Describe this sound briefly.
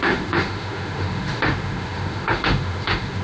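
Chalk writing on a blackboard: about a dozen short, irregularly spaced taps and scratches as letters are stroked onto the board.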